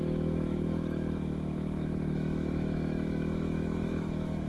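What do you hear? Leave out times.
Yamaha WR250R's single-cylinder four-stroke engine running steadily while the bike is ridden.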